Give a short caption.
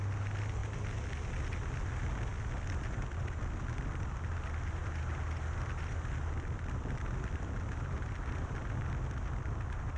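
Yamaha FJR1300 motorcycle underway: its inline-four engine runs steadily under a continuous rush of wind and road noise on a bike-mounted action camera.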